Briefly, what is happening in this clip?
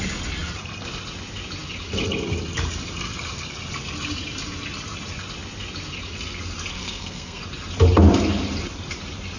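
Kitchen mixer tap running a steady stream of water into a stainless steel sink.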